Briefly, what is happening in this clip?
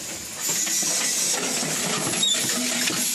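Air-over-hydraulic hoof-trimming chute being worked from its control levers: hydraulic rams moving, with frequent metal clicks and clanks from its gates and frame as a cow is released.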